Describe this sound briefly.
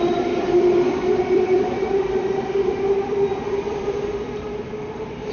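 Metrowagonmash 81-series metro train pulling out of the station.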